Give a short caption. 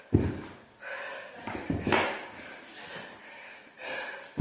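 A man breathing hard and panting from exertion while doing burpees.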